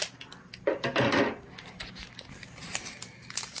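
Scissors snipping across the top of a foil Pokémon booster pack, with the wrapper crinkling; the loudest burst comes about a second in.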